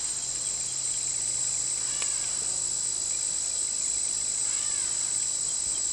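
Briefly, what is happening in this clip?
Steady, high-pitched chorus of crickets and other insects.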